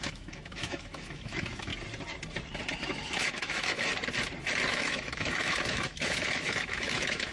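Paper food packaging crinkling and rustling as it is handled, light scattered crackles at first, then louder and busier from about three seconds in.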